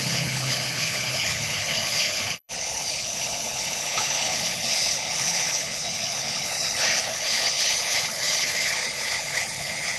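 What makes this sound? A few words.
cutting torch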